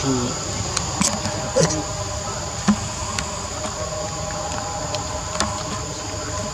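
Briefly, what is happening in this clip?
Steady high-pitched insect drone, with a few sharp clicks scattered through it.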